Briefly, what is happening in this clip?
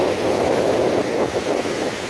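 Heavy storm surf breaking and churning against concrete seawall blocks, in steady surging waves, with wind buffeting the microphone.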